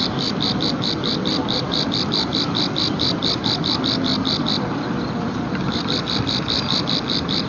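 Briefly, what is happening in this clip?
Plain prinia (ciblek sawah) singing: long runs of fast, evenly repeated high, insect-like notes, in four bouts broken by short pauses.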